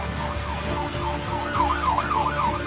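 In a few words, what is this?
siren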